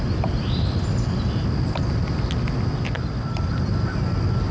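Rural outdoor ambience: a steady high insect drone over a low rumble, with a few short sharp ticks scattered through it.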